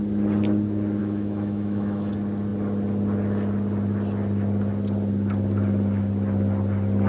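A boat motor running with a steady, even hum, with a couple of faint clicks over it.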